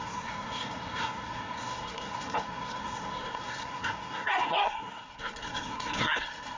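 Borzoi puppies barking in play: a quick pair of barks about four and a half seconds in, then one more bark a second and a half later.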